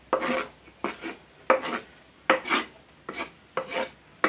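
Knife slicing through cabbage on a cutting board: about seven short, rasping cuts in a steady rhythm, the cabbage being chopped for dible.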